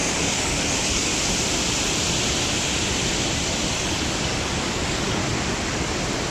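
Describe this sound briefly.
Waterfall and shallow river rapids: a steady, even rush of falling and running water.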